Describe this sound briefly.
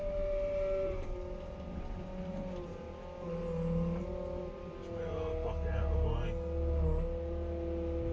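Merlo 42.7 telehandler heard from inside the cab, its engine and hydrostatic drive running with a steady whine over a low rumble, the pitch dipping and rising again several times as the machine slows and picks up speed.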